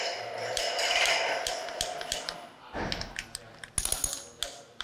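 Ratchet torque wrench clicking as the rocker-shaft locating pins on the cylinder head are tightened: scattered single clicks, then a quick run of clicks about four seconds in. A faint steady noise lies under the first half.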